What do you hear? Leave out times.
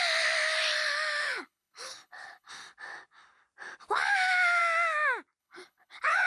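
Three long, shrill screams, each dropping in pitch as it ends, the last one shortest, with quick breathy gasps between the first two.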